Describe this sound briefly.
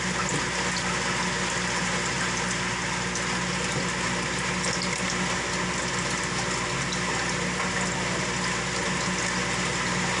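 Saltwater aquarium's pump and circulating water running steadily: an even rush of moving water over a constant low hum.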